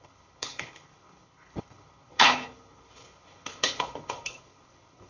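Oil and then sugar poured from drinking glasses into a plastic mixing bowl, with a few light knocks and clinks of glassware; the loudest sound comes about two seconds in, and a short run of clicks with a brief ring follows about a second later.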